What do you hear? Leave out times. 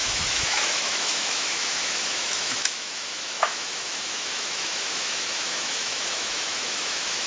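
Breeze rustling through the leaves of a bamboo grove: a steady hiss with scattered light clicks.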